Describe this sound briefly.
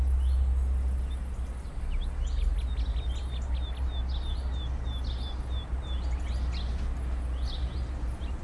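Small birds chirping and calling in short notes.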